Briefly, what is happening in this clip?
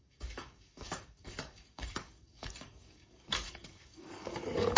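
Irregular light clicks and knocks of metal tools and parts being handled.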